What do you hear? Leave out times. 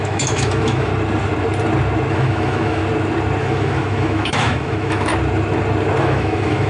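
Metal lathe running: a steady hum of motor and gearing.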